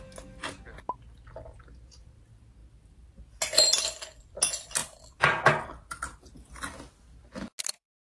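Close-up eating and drinking sounds: ice clinking in a glass and crunchy chewing, in several loud short bursts from about three and a half to six seconds in, then a few lighter clicks before the sound cuts off.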